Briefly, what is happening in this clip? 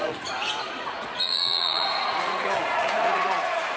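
Basketball dribbled on a hardwood gym floor, with repeated sharp bounces, over the steady chatter of a crowd in a large, echoing gymnasium.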